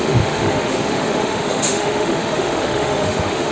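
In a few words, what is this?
background noise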